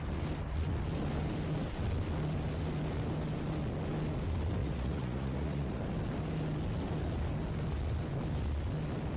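Single-cylinder motorcycle engine running steadily at high revs on a top-speed run, under heavy wind rushing over the microphone. The engine note eases off a little near the end.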